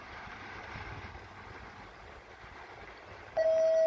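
Steady wind and water noise, then about three and a half seconds in a loud, steady, single-pitched tone starts suddenly and holds.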